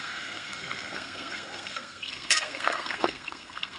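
Water pouring from a steel bucket into the curry in a large metal kadai, a steady splashing trickle. About two and a half seconds in comes a loud sharp metal clank, then a few shorter clinks and scrapes of a metal spatula against the pan.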